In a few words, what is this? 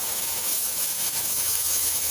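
frying food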